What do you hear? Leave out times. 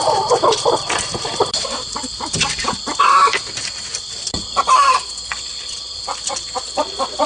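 Chickens clucking in several separate calls over a steady high-pitched background drone, with scattered short clicks and knocks.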